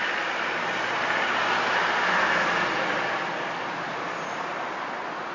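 Street traffic: a vehicle passing, its tyre and engine noise swelling to a peak about two seconds in and then fading.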